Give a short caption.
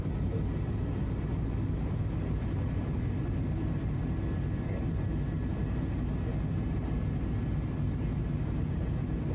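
Steady cabin noise of an Airbus EC130 tour helicopter in flight, heard from inside the cabin: a constant low rotor and turbine drone with a few faint, steady whining tones above it.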